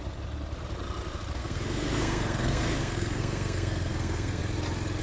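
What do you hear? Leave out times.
Motorcycle engine running steadily close by, with a scooter's engine working harder up a rough, rocky track.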